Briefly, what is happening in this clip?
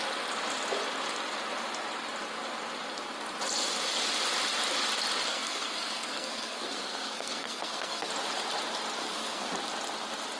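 Batter-coated potato strips frying in a deep pot of hot oil, a steady rain-like sizzle with bubbling.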